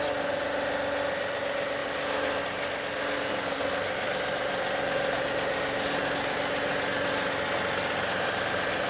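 John Deere 2038R compact tractor's three-cylinder diesel running steadily as the tractor backs down the trailer ramps, with a steady whine over the engine.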